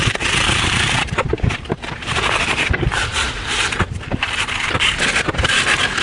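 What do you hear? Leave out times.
120-grit sandpaper rubbed by hand back and forth along a wooden rifle stock, taking off the old stain and finish. It makes a steady rasping hiss in long runs broken by short pauses.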